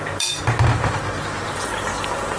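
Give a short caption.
Marinated chicken sizzling in hot oil in a cooking pot.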